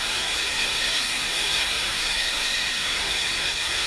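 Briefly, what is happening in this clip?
Fast mountain stream rushing over rocks: a steady, even wash of water noise.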